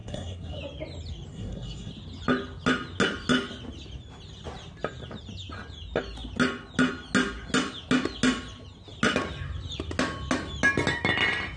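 A hollow steel racing-muffler shell being knocked to free its inner tube and end cap: a run of sharp metal strikes, each ringing briefly, coming in quick clusters from about two and a half seconds in. Faint chirping calls sound before the knocking starts.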